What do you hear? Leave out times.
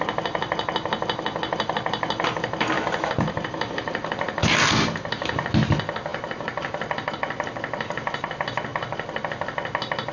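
Model hot air engine running with a steady, fast ticking clatter.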